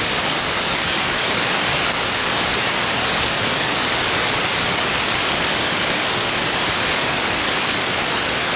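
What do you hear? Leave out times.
Steady static hiss from an SDRplay RSP1 software-defined radio in AM mode, tuned to an empty airband channel: the receiver's own noise during dead air between transmissions.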